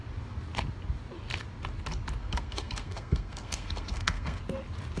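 Slime being stretched and kneaded by hand on a table, making a string of irregular sticky clicks and pops.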